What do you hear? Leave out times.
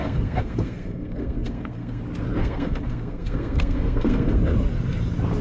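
Mountain bike being ridden on a dirt trail.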